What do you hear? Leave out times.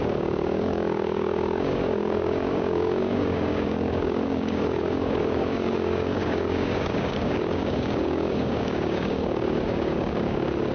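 Dirt bike engine running under way, close to the microphone, its pitch rising and falling as the throttle changes, over a steady rushing noise of wind and the rough trail.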